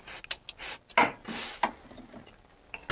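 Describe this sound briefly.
A few faint, scattered clicks from a ratchet and socket being fitted and worked on the alternator's pivot bolt.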